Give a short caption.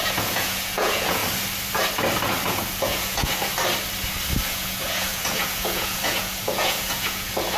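Food sizzling in a steel wok on a portable gas stove.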